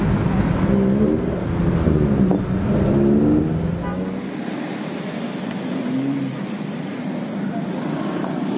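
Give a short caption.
Road traffic at close range: motorbike and truck engines running and revving.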